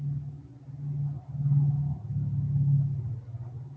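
Low, uneven rumbling hum of background noise over an open video-call microphone, swelling and fading.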